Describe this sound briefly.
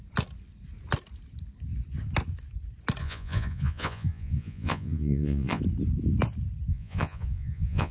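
Dry branch being chopped with a short-handled tool.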